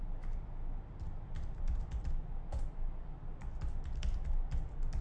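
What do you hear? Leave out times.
Typing on a computer keyboard: irregular sharp key clicks, over a steady low hum.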